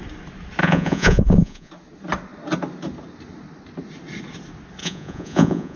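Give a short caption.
Metallic clicking and clinking of a ratcheting box-end wrench and hardware while a golf cart's rear shock mounting nut is tightened.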